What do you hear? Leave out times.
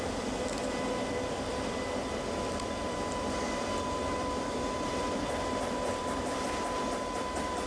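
EMD GP38-2 diesel locomotive's 16-cylinder 645 engine running during a switching move.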